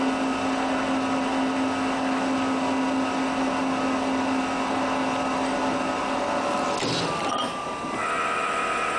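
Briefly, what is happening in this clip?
Hydraulic compressor-shell cutting machine at work: a steady machine whine throughout.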